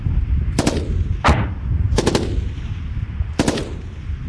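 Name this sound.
machine gun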